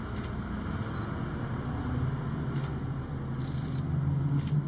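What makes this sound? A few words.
vehicle engine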